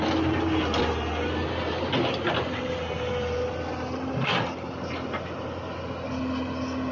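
Hyundai wheeled excavator's diesel engine running steadily under load while the arm dumps and digs soil, with whining tones that come and go and a few sharp knocks, loudest about four and a half seconds in.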